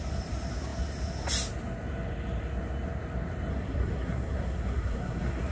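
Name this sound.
diesel locomotive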